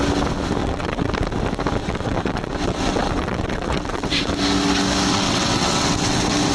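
Twin Mercury outboard motors running with the boat underway on open sea: a steady engine hum under rushing wind and water noise.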